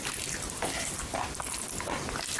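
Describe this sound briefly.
Close-miked eating of jajangmyeon, Korean black bean sauce noodles: slurping the noodles off chopsticks and chewing, with many small wet mouth clicks.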